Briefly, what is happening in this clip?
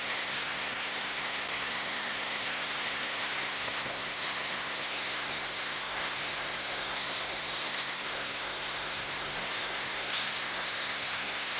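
Torrential cloudburst rain: a dense, steady hiss of downpour.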